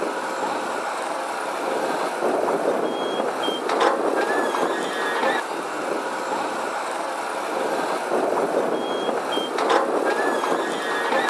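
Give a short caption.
Tipper truck reversing slowly.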